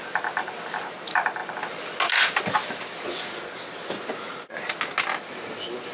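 Light clicks and taps from fly-tying scissors and tools being handled, with one louder, short sharp scrape about two seconds in.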